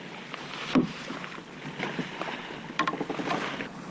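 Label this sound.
kayak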